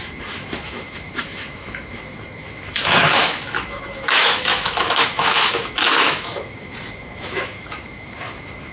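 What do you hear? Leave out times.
Thin, crisp flatbread crunching as it is bitten and broken: clusters of sharp, crackling snaps, with quieter stretches of softer chewing crunches between them.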